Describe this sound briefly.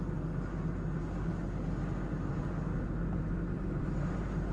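Car engine and road noise from a car driving slowly along a street, a steady low drone.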